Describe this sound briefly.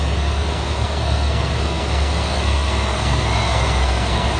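Heavy diesel engines running steadily: a CAT excavator working and a dump truck pulling a bottom-dump trailer.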